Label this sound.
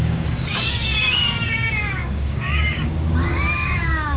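cat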